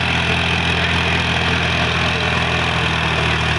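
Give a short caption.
Massey Ferguson 8055 Magnatrak tractor's diesel engine running steadily under load while it pulls a loaded trailer, its note holding almost the same pitch with only slight shifts.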